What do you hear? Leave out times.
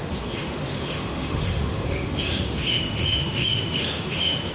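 A bird chirping.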